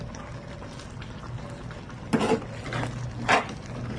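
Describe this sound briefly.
Metal ladle stirring and scooping stew in a stainless pan, knocking and scraping against the pan and clinking on a ceramic bowl as it is served, with sauce sloshing. Irregular clinks are scattered throughout over a low hum.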